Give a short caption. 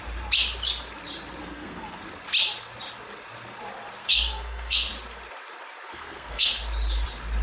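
Female ultramarine grosbeak (azulão) calling.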